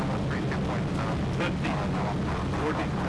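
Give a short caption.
Jet airliner engine roar at very close range, loud enough to overload the recording.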